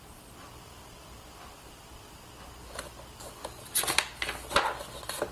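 Paper pages of a large, thick dictionary being handled and turned: a few short, crisp rustles starting about halfway through, the loudest a little after the middle.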